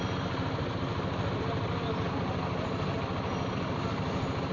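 Honda CBR150's single-cylinder four-stroke engine idling steadily, run so the freshly added coolant circulates through the cooling system.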